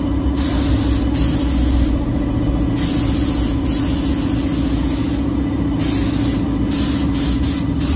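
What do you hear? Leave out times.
Compressed-air paint spray gun hissing in repeated bursts as the trigger is pulled and released, spraying paint onto a metal frame, over a steady machine hum.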